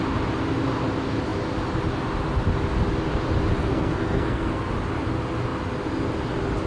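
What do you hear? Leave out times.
Boeing 737-500's CFM56-3 turbofan engines running at low taxi thrust as the airliner taxis, a steady whine over a low rumble.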